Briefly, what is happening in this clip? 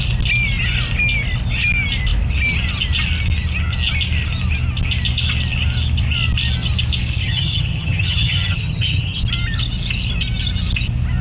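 Small songbirds singing outdoors, a chorus of high chirps, trills and short whistles.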